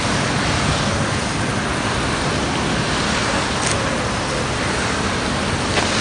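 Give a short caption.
Steady outdoor ambient background noise, an even hiss with no single source standing out.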